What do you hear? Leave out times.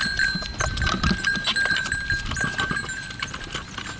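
Wooden cart drawn by a pair of water buffalo, rolling over rough ploughed ground: irregular knocks and clatter from the wooden yoke and cart, a low rumble, and a thin high squeak that comes and goes.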